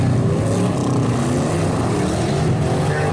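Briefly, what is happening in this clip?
Several demolition derby cars' engines running and revving at once, their pitch rising and falling, with a few sharp knocks of cars colliding.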